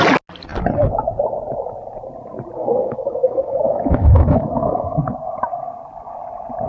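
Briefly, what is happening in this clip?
Muffled sound of a camera microphone under water in a swimming pool: a dull, murky wash of water noise as swimmers move past, with a few low thuds.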